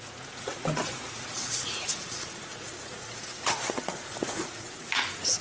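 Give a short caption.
Abalone strips simmering and sizzling in chili sauce in a nonstick frying pan, a steady low hiss. Several sharp clicks and knocks sound over it.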